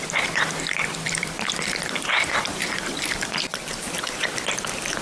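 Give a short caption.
A cat licking and mouthing at the tip of a feeding syringe held to its mouth: a steady, irregular run of quick small licking and smacking clicks.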